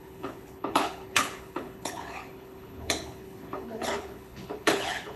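Metal spoon stirring pasta in a kadai, striking and scraping against the pan in a run of irregular clinks. The milk just added is being stirred in to loosen the thickened white sauce.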